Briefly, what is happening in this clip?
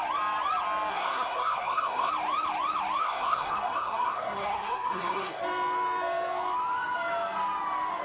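Several emergency-vehicle sirens sounding at once: fast repeating yelps overlap with slow rising-and-falling wails, joined by a steady tone that cuts in and out.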